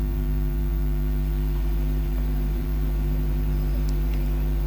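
Steady low electrical mains hum, a deep drone with a buzzy row of overtones above it.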